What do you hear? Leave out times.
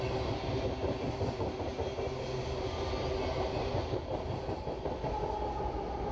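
Loaded coal hopper cars rolling past close by, their steel wheels clattering steadily over the rail joints.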